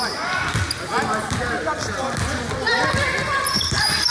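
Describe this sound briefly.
Basketball game on a hardwood gym floor: the ball bouncing as it is dribbled, with short knocks and footfalls, over indistinct shouting from players and onlookers.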